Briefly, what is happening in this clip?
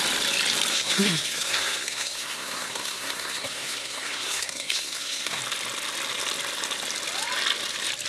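Water running from an outdoor tap onto green onions in a plastic basket and splashing into a plastic basin below as they are rinsed by hand.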